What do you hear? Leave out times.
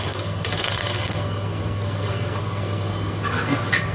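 Flux-cored arc welding.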